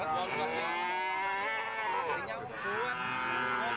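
Cattle mooing: two long, drawn-out moos, one after the other.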